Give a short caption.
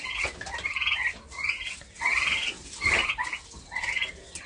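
Young meat turkeys peeping.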